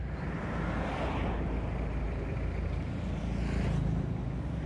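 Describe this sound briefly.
Road vehicle noise.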